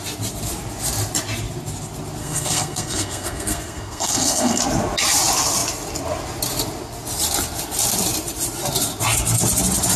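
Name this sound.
rustling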